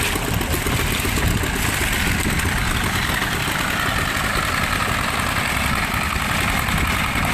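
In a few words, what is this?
boat engine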